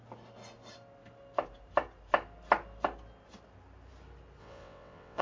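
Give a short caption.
Kitchen knife chopping cooked chayote on a wooden cutting board.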